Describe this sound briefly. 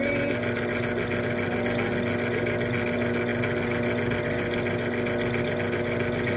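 Bench drill press motor running with a steady hum while the bit drills pilot holes into a wooden stool seat.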